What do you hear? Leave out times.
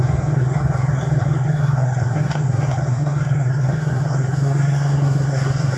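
Motorcycle engine running at a steady cruise, heard from the rider's seat with road and wind noise. The engine note stays even throughout, with no revving or gear changes.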